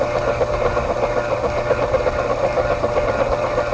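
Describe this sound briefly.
Model marine steam engine running under steam at a steady speed, a fast even beat over a steady hum.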